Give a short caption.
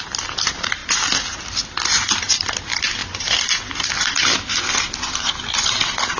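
A square of origami paper crinkling and rustling under the fingers as it is folded and pinched into a lotus, in irregular crisp crackles.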